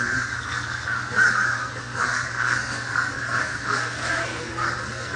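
Many birds calling at once: harsh, caw-like notes that overlap without a break, over a low steady hum.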